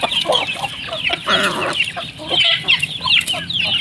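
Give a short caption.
A flock of free-range native chickens calling: constant high peeping from chicks and clucking.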